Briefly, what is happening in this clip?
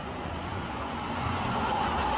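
A road vehicle passing by.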